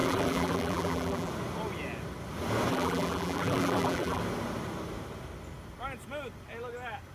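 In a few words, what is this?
car engine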